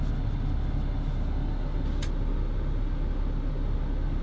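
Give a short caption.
Steady low rumble of a Jeep's running engine heard from inside the cabin.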